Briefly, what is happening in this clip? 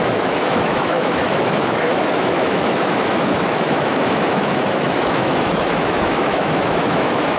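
River rapids rushing steadily over rocks, a constant even rush of white water.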